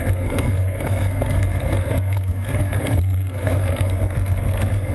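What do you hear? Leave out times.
Steady low rumble of ride vibration and wind picked up by a seat-post-mounted GoPro Hero 2 in its housing as the bicycle rolls along wet pavement.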